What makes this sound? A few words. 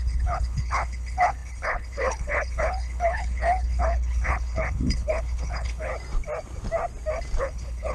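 dog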